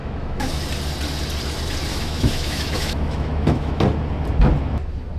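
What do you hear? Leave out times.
Small restaurant room with a steady low hum.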